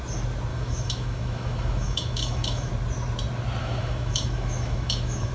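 Hampton Bay Minuet II ceiling fan running at speed: a steady low motor hum, with irregular sharp clicks and short faint high chirps over it.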